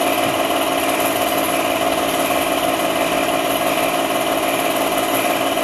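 8mm film projector running: a steady, unchanging mechanical hum from its motor and film drive.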